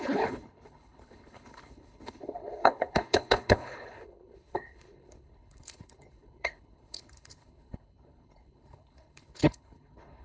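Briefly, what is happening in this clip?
Close-up handling sounds: plastic cling film crinkling and rustling, scattered clicks and clinks.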